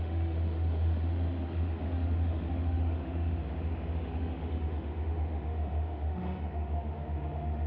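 Diesel engines of medium cargo trucks running as they drive past close by: a deep, steady low rumble with a fine pulsing beat.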